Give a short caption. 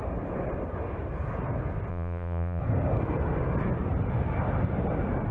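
Large helicopters' turbines and rotors growing steadily louder as the aircraft come in and settle on the grass.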